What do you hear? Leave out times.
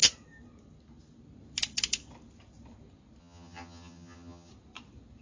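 Crimping pliers squeezing a blue insulated butt connector onto a red wire.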